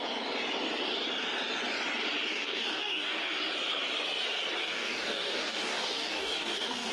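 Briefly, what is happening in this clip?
LMS Royal Scot class 46115 Scots Guardsman, a three-cylinder 4-6-0 steam locomotive, working hard uphill with a strange high-pitched steam noise over its exhaust.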